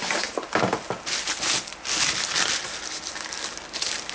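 Packaging rustling and crinkling in the hands as the DJI RC-N1 controller is unpacked, with a few sharp clicks in the first second.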